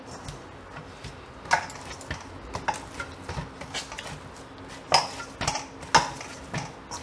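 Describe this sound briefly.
Dough being kneaded by hand in a stainless steel bowl.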